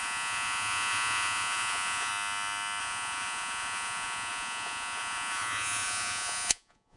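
Wahl Cordless Senior hair clipper running with a steady buzz, then switched off with a click near the end.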